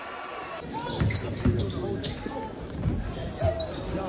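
Indoor basketball game: a steady murmur of voices gives way just under a second in to live play, with a basketball bouncing several times on a hardwood court, sneakers squeaking and players' voices.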